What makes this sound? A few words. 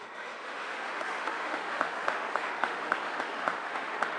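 applause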